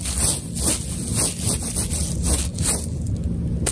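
Bubble wrap crinkling and scraping in quick, irregular strokes as a cat paws at it and a fuzzy wand toy is swept across its surface.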